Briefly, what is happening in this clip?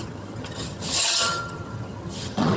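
Cooking sounds at an iron kadhai of boiling water on a gas stove: a few short clattering, rustling bursts as dry instant noodle cakes are dropped in and handled.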